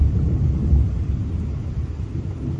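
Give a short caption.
Rolling thunder rumbling through steady rain.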